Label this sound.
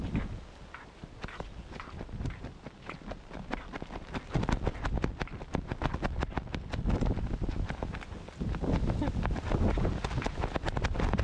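wind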